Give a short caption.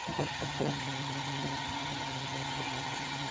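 A handheld electric hot-air blower heats black vinyl wrap on a car hood.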